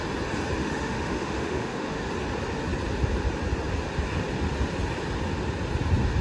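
Small sea waves washing onto the shore, with wind buffeting the microphone in low gusts that grow stronger in the second half.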